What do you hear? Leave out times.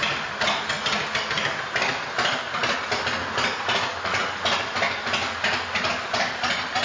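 Harley-Davidson Fat Boy's V-twin engine running steadily through Python aftermarket exhaust pipes, loud, with a fast even pulse.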